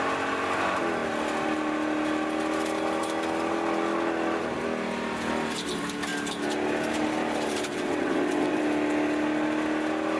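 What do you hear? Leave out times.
1951 Chrysler New Yorker's 354 Hemi V8 running hard under racing throttle. Its pitch climbs and falls away several times as it revs and shifts.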